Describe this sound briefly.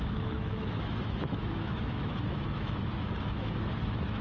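Steady road noise inside a moving car's cabin: tyre and wind rush with a low engine hum.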